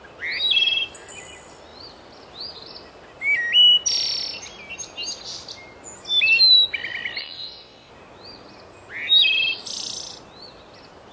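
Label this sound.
songbird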